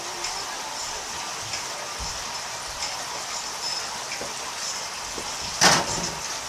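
Sauce sizzling and crackling in a frying pan of seared cod as it reduces, with one sharp knock about six seconds in.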